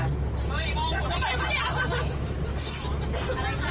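Mostly talk and passengers' chatter inside a tour bus, over the steady low drone of the bus's engine.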